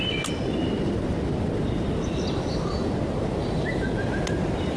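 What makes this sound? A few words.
machete chopping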